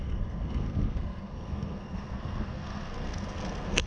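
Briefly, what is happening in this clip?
Wind buffeting the microphone and bicycle tyres rolling on a tarmac road while riding.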